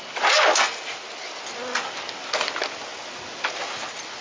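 RV awning fabric being pulled out along its rail track: a loud rasping pull about half a second in, then a few lighter scrapes and clicks.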